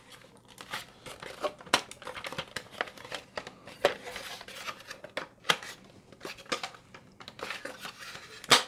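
Hard plastic toy airship parts being handled and pressed together: scattered clicks and knocks with some crinkling between them. The sharpest click comes near the end.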